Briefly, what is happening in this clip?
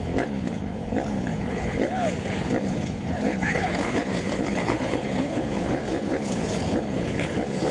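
Several dirt bike engines running and revving close by, many overlapping rises and falls in pitch.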